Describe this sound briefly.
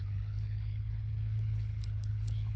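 Steady low hum of a running engine throughout.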